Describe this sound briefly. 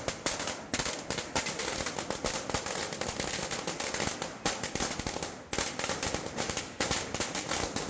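A long string of firecrackers on the road going off in a rapid, unbroken series of loud cracks.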